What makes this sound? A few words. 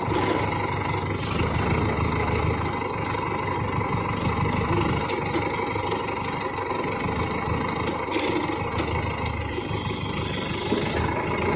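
tractor engine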